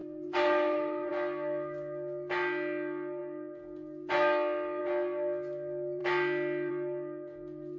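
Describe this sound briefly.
A swinging church bell starts ringing.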